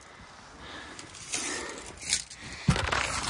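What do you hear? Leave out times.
Handling noise: a fabric sleeve rubbing and brushing against the phone's microphone while a tape measure is worked close by. It comes as several bursts of scratchy rustling, with quieter gaps between them.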